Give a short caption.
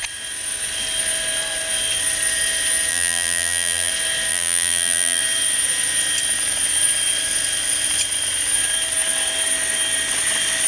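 Helicopter engines and rotor running steadily, heard from inside the cabin with the side door open: a steady whine with several high tones over a rushing of wind and rotor noise.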